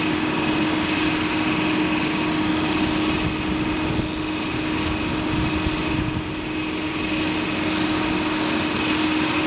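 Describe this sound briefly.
ARGO 4000 self-loading concrete mixer's diesel engine running steadily with a constant hum, driving its hydraulics as the loading bucket is raised.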